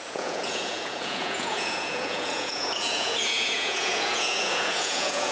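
Busy table tennis hall din: celluloid balls clicking on bats and tables from many games at once, with many short high-pitched squeaks over a steady wash of hall noise.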